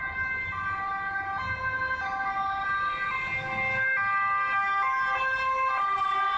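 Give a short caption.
Sirens of several police cars sounding at once, their two-tone calls overlapping out of step.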